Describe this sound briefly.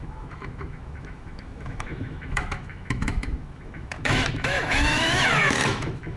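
Cordless drill-driver driving a screw into a wooden tabletop. A few sharp clicks come first.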